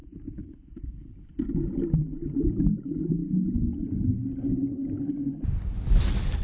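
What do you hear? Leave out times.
Muffled underwater sound picked up by a GoPro held beneath the pond surface: a shifting low rumble and knocks, with all the higher sound cut off.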